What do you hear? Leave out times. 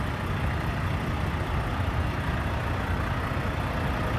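Semi-truck diesel engine idling steadily, a constant low rumble.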